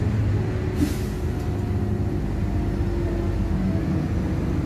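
Inside a LiAZ-5293.60 city bus: its diesel engine runs with a steady drone, and a short hiss of compressed air comes about a second in.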